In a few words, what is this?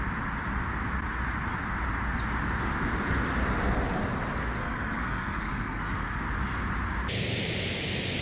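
road traffic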